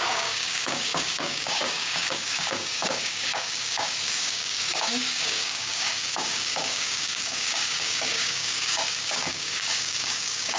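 Rice sizzling in a hot frying pan while a wooden spatula stirs it, with frequent sharp scrapes and knocks of the spatula against the pan over a steady frying hiss.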